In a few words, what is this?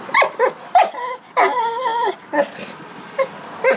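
dog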